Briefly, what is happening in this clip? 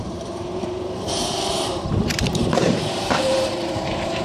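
Sharp rifle-shot cracks.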